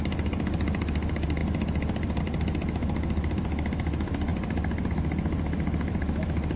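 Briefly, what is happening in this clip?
Boat's diesel engine running steadily: a low drone with fast, even chugging and no change in speed.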